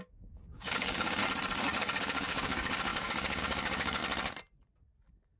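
Pneumatic impact wrench hammering at a bolt in one loud burst of about three and a half seconds, starting about half a second in, with a few light clicks before it.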